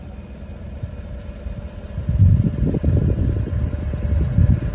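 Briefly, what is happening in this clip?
Wind buffeting the microphone on an open, snowy prairie.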